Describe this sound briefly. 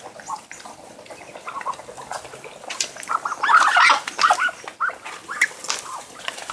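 Muscovy ducks feeding from a pan of wet bran mash: scattered clicks and dabbling of bills in the feed, mixed with short soft calls.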